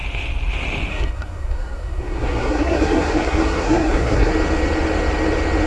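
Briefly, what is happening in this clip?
Power inverter switched back on: a short high beep, a click.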